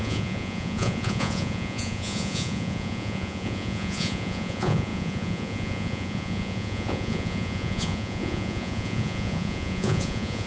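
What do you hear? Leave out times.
Knife filleting an olive flounder on a plastic cutting board: scattered quiet scrapes and clicks of the blade working along the bones.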